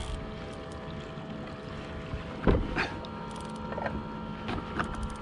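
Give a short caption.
Fishing reel being worked with a fish on the bent rod.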